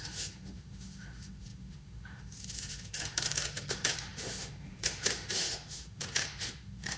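Scissors cutting through a folded paper circle: faint, irregular snips that come more often in the second half, over a low steady hum.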